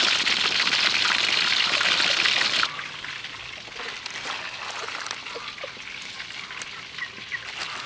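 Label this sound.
cleaver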